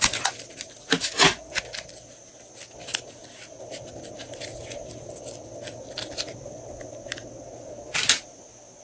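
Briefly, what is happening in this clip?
Slime being squeezed and worked in plastic piping bags: crinkling plastic with sticky crackling and sharp clicks, coming in irregular bursts separated by quieter stretches.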